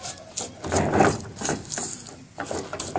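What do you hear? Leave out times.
Silicone spatula scraping and stirring grainy, half-melted sugar around a pan: faint gritty rubbing in repeated strokes as the sugar starts to melt into caramel.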